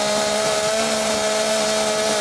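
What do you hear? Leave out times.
Husqvarna 350's 50cc two-stroke chainsaw engine running on a freshly fitted chain. It idles briefly.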